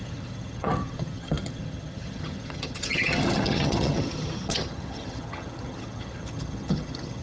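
A few sharp knocks and clicks with a short rustle in between, the sounds of moving about with a handheld camera.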